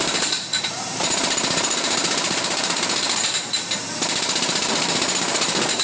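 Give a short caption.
Boom-mounted pneumatic chipping hammers breaking out concrete, heard in several separate takes.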